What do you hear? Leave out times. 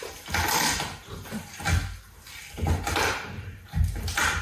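Leopard chewing and tearing raw meat: irregular wet, crunching mouthfuls with pauses between them.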